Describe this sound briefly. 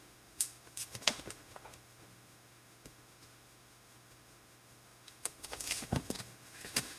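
Handling noises of a developed 120 roll-film strip and its plastic spool: scattered clicks, taps and rustles.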